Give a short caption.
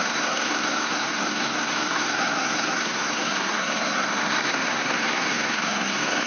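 A small petrol-engine water pump set running steadily, pumping water up from a borewell, with the water gushing out of its outlet onto the ground.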